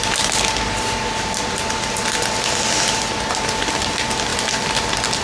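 Small scissors snipping through a thin clear plastic bag, with the plastic crinkling and many small sharp clicks, busiest around the middle. A faint steady whine runs underneath.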